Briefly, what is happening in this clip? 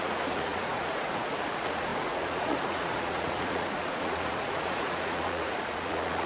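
Steady, even rushing of a mountain river.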